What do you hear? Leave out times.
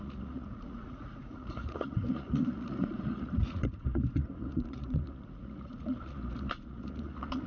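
Muffled underwater pool sound picked up by a submerged camera: a steady churning rumble with a faint hum, broken by many scattered clicks and knocks from the underwater hockey game on the pool bottom.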